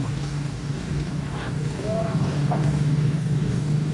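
A motor running with a steady low drone, under the chatter of distant voices.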